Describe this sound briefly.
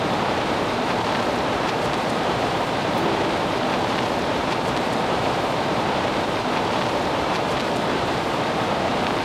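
Steady, even hiss of an open microphone's background noise, with nothing else clearly heard.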